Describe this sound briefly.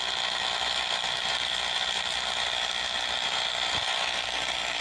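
Steady, rapid crackling buzz of electric arcs, dense and unbroken.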